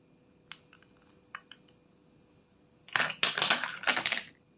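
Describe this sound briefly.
Scattered clicks, taps and scrapes of makeup pots, lids and a small tool handled over a glass baking dish as makeup is added to clear slime.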